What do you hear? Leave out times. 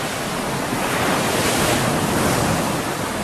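Ocean surf breaking on the shore.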